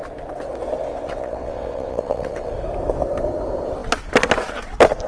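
Skateboard wheels rolling steadily on concrete, then a few sharp clacks of the board against the ledge and ground about three and a half seconds in, the loudest near the end, as a trick on the ledge is attempted.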